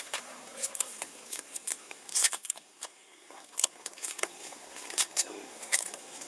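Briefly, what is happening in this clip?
Thin plywood mold panels being torn and pried off the inside of a fibreglass boat hull: irregular cracks, snaps and scraping of splitting wood.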